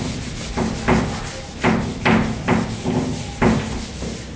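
Whiteboard eraser wiping a whiteboard: faint, short rubbing strokes, about two a second.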